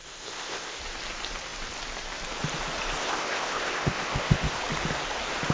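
Steady rain falling, fading in after a moment of silence, with a scatter of soft low knocks in the middle.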